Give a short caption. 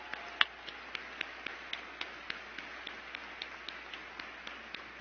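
Large audience applauding.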